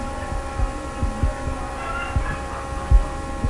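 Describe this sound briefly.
A steady background hum of several tones.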